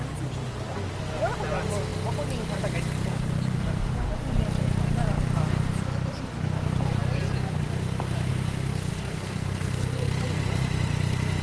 Soundscapes > Urban
LNDN SOUNDS 041
bustling, city, london, market, neighbourhood